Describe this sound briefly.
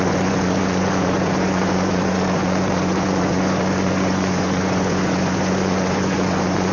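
Cummins NTTA855 turbocharged six-cylinder diesel engine of a 350 kW standby generator set running steadily, with a strong even hum.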